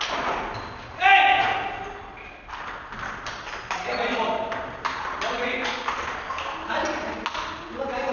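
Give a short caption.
Table tennis rallies: a celluloid ball clicking on the bats and bouncing on the tables in quick irregular knocks, over and over.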